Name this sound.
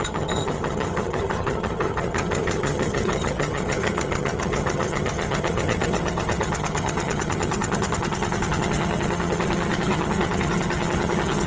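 tractor engine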